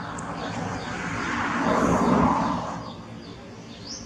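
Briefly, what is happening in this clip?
Small birds chirping over and over in short high notes.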